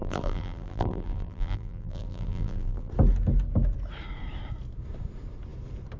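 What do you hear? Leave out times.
Knocks, thuds and scrapes from a body-worn action camera being jostled as the wearer moves and climbs, over a low rumble of handling noise.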